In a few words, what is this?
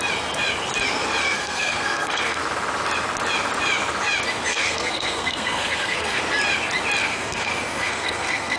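bird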